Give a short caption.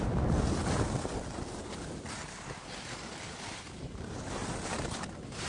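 Wind buffeting the microphone of a camera carried by a skier going downhill, with the hiss of skis sliding and carving on packed snow.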